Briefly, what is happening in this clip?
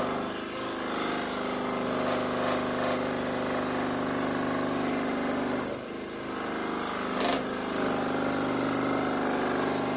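Electric scroll saw running steadily, its reciprocating blade cutting slowly through a thick wooden board as the piece is fed and turned.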